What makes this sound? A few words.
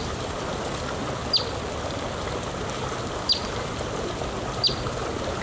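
eastern phoebe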